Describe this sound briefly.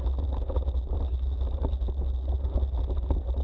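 Wind buffeting the microphone of a bike-mounted action camera while riding a mountain bike: a loud, steady low rumble, with tyre noise on the road and frequent small clicks and rattles from the bike.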